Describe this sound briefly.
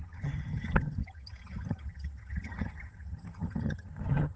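Irregular knocks and bumps of a paddle and fishing rod against a kayak hull, with water splashing and sloshing around the boat.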